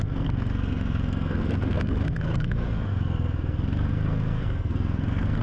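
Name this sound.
ATV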